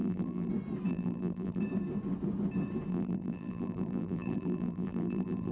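Steam locomotive No. 475's bell ringing with slow, even strokes, about seven in six seconds, over a steady low rumble from the locomotive and train.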